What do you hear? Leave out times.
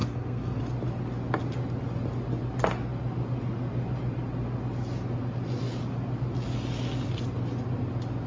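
Sole skin being torn off by hand in short rasping pulls, with a few sharp knocks on a plastic cutting board, over a steady low hum.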